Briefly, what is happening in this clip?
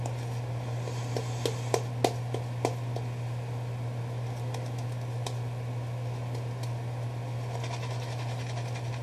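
A shaving brush faintly working lather onto the neck under a steady low hum.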